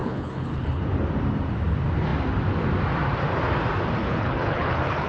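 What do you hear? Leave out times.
Airbus A319CJ jet, powered by two IAE V2500 turbofan engines, landing and rolling out on the runway.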